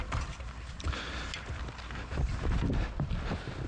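Climbing a snow-covered wooden ladder onto a flat roof: scattered knocks and scuffs of hands and boots on the rungs and roof edge, over a low rumble.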